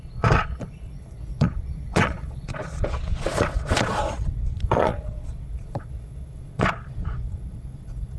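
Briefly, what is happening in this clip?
A long knife cutting through a watermelon on a wooden plank: a series of sharp knocks and thunks as the blade chops through the rind and strikes the wood, with quieter clicks and handling of the melon halves in between.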